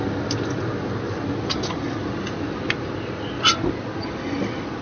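Brake caliper being worked off the disc by hand: a few light metallic clicks and knocks, the loudest about two-thirds of the way through, over a steady low background hum.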